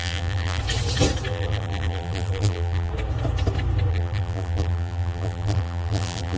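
Low steady electrical hum with faint ticking, about three clicks a second, from a Volvo VNL truck instrument cluster powered up on a test bench while its gauge needles sweep.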